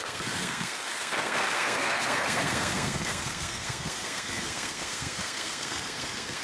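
Lesli Joystick handheld firework fountain hissing as it sprays sparks. The hiss swells about one and a half seconds in, is loudest for about a second, then settles to a steady, lower hiss.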